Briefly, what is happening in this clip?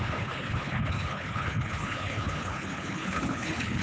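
Steady wind and road noise while cycling along an asphalt road.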